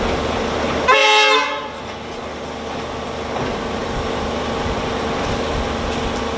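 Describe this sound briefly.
Victorian Railways Y-class diesel shunting locomotive Y133 running slowly with a steady engine drone.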